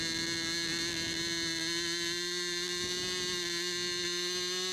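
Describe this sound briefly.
Small glow-plug engine of a radio-controlled model plane running steadily at low revs.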